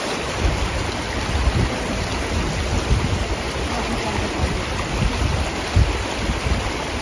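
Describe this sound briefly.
Shallow river rushing over stones, a steady rush of water.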